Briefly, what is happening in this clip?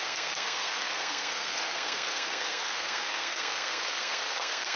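Thunderstorm rain falling steadily on trees and garden plants: an even hiss with many small drop ticks.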